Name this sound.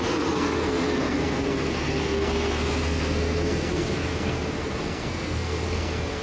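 road traffic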